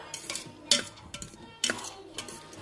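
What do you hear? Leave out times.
A metal fork scraping and clinking against the stainless steel inner pot of an Instant Pot as cooked quinoa is fluffed, in a run of irregular clicks and scrapes.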